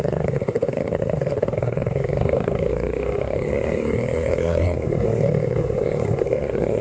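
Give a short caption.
A homemade mini bike's small gas engine revving and pulling away, its pitch rising and falling.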